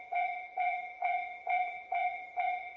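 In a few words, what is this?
crossing bell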